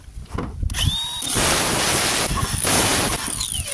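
A handheld power tool winding up about a second in and cutting across a sheet-steel downpipe, a dense grinding noise with a steady high whine, then winding down with a falling pitch near the end.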